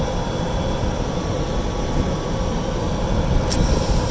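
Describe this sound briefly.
Golf cart driving along a paved road: steady motor and tyre noise, heard from the driver's seat.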